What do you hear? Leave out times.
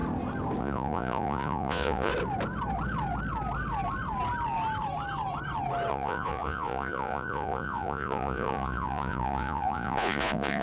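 Police car siren alternating between a fast yelp and a slow rising and falling wail, heard from inside the pursuing patrol car over its engine and road noise.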